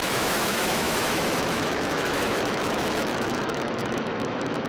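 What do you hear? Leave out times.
Formation of military jets flying past overhead.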